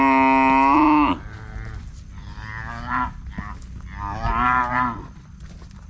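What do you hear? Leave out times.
Cattle mooing.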